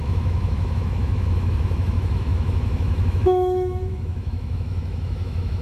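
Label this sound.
train horn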